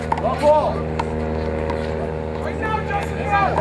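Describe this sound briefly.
Sharp slaps of a rubber handball struck by an open hand and hitting the wall and court during a rally.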